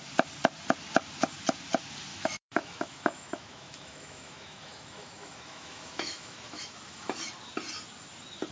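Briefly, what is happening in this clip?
Cleaver chopping garlic on a round wooden chopping board: a few single knocks.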